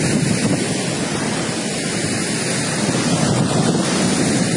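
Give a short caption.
Goðafoss waterfall's steady rush of falling water, with wind buffeting the microphone.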